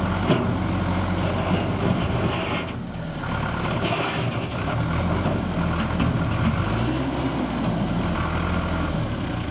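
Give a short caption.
John Deere 5603 tractor's diesel engine running, its speed rising and falling several times while the 542 front loader raises its bucket.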